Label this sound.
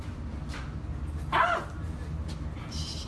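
dog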